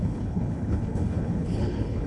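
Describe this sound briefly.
Old KONE traction lift car running in its shaft.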